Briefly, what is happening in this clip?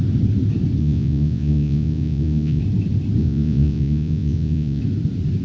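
Thunder rolling in a steady low rumble, with a few faint raindrop ticks.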